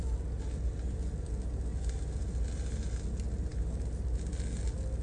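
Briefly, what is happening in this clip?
Steady low rumble of an idling Volvo VNL semi truck heard inside the cab, with a faint sizzle and crackle from an egg frying in an electric skillet.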